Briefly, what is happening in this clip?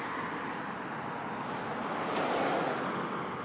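Road traffic: cars passing one after another, each swelling and fading.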